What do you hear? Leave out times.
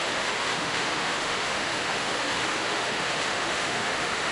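A steady, even hiss like rain.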